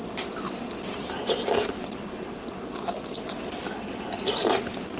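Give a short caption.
Close-up bites and chewing of a spicy bamboo shoot.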